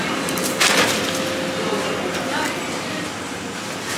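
Supermarket shopping cart rolling over a tiled floor with a steady rolling noise and a sharp clack about a second in.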